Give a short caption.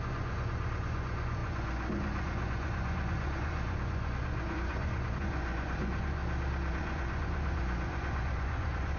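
2001 New Holland LB75B backhoe loader's diesel engine running steadily while the backhoe boom is worked to lift a bucket.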